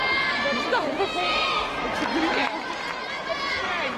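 Arena crowd chatter, several voices talking over one another, with a few sharp knocks from the uneven bars as the gymnast swings on them.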